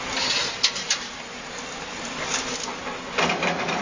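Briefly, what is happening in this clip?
Excavator diesel engines running steadily while the buckets load a steel tipper trailer.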